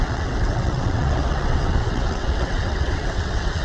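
Twin-engine wide-body jet airliner on its takeoff roll, engines at takeoff power making a steady, even rushing noise with a strong low rumble.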